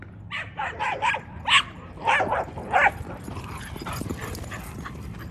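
Dog barking in a quick series of about eight barks, then stopping about two and a half seconds in.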